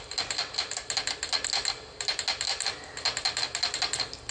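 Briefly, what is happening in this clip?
Pet rat licking at the metal spout of a cage water bottle while drinking: fast, even clicking of the tongue on the sipper tube. It runs in long bouts broken by a few brief pauses.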